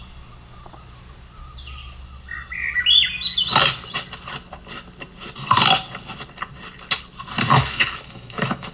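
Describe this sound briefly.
Birds chirping and twittering faintly over a low background hiss.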